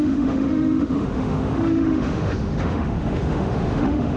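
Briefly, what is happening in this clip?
Dirt bike engine running hard at speed, heard from on the bike, its note rising and falling with the throttle.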